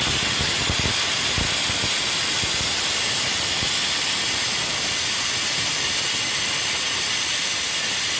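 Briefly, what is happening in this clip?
Prestige pressure cooker whistling: steam blowing out under the weight valve as a loud, steady hiss.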